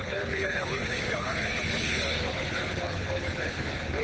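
Steady roadside race ambience: an even wash of outdoor noise with a steady low vehicle hum and faint voices of spectators.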